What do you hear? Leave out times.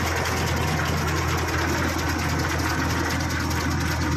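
A tractor engine running steadily as it pulls a Krone Turbo 2800 self-loading forage wagon collecting cut grass. The sound is loudest as it passes close by and fades steadily as it drives away.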